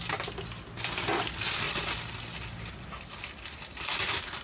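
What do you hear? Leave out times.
Crinkling and rustling of a seasoning packet being torn open and emptied into a crockpot, in many small crackles.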